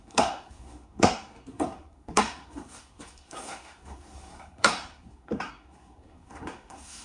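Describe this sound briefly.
Hands handling and pressing plastic trim on a BMW i3s front bumper.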